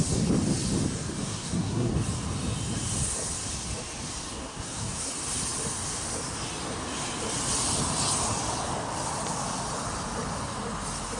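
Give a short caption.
Narrow-gauge steam locomotive moving slowly with its cylinder drain cocks open, blowing off a steady loud hiss of steam.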